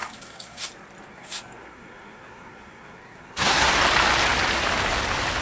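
Steel tire chains clinking and jingling a few times as they are fitted over a semi-truck's wheels. About three seconds in, a loud steady rushing noise starts.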